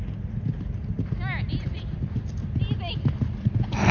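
Hoofbeats of a horse galloping on grass turf.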